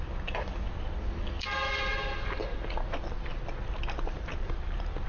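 Close-miked chewing and mouth sounds with scattered small clicks. A brief pitched tone sounds about one and a half seconds in and lasts under a second.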